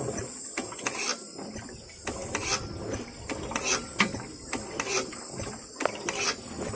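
Irregular light metallic clicks and knocks from a single-cylinder diesel engine's exposed valve gear, the rocker box open, as the engine is worked by hand.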